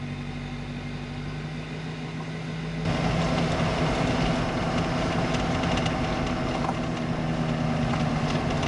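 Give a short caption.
Vehicle engine idling steadily.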